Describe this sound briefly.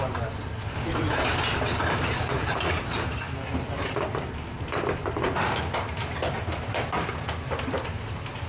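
Metal spoons and ladles clinking and scraping against aluminium frying pans as curries are stirred, in many quick irregular knocks over a steady rushing kitchen background.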